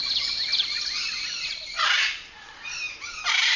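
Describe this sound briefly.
Birds chirping over a faint steady high tone.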